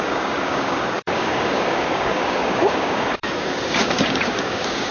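Steady rushing outdoor background noise, with a short faint chirp a little before three seconds in and a few light knocks and clicks about four seconds in. The sound cuts out completely for an instant twice.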